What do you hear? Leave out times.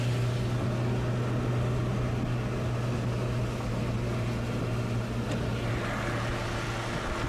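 Car driving along a road, heard from inside the cabin: a steady low engine hum with tyre and road noise.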